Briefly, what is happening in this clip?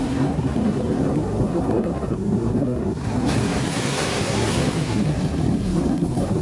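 Wind buffeting the microphone over small waves washing onto a sandy beach.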